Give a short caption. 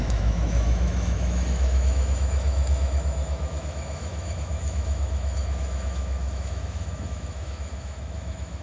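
Freight train of tank cars and covered hoppers rolling past on the wye curve.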